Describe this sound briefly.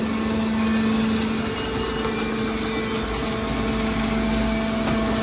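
Hydraulic scrap metal baler's power unit running with a steady hum.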